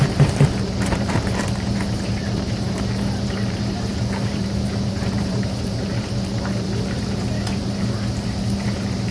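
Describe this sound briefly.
A steady low hum under a faint hiss.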